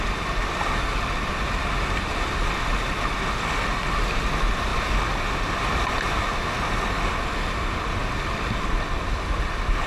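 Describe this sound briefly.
Rushing whitewater of a river rapid around an inflatable raft: a steady, even hiss of moving water, with a couple of faint ticks.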